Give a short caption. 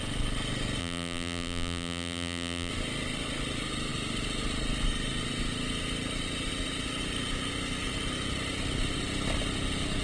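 Dirt bike engine running at low, steady revs while the bike rides down a cobblestone road, with scattered short knocks and rattles from the bumps.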